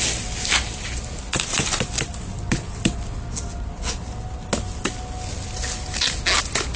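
A long knife chopping at young bamboo shoots: about a dozen sharp, irregular chops, one every half second or so, with a pause in the middle.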